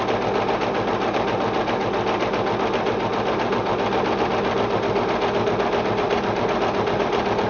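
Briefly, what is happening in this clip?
Overlock machine (serger), its left needle removed for edge finishing, running steadily as it stitches and trims the edge of fine fabric backed with fusible interfacing.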